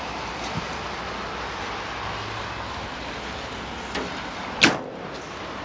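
A Jaguar Mark 2's car door shut with a single sharp clunk about four and a half seconds in, over steady wind noise on the microphone.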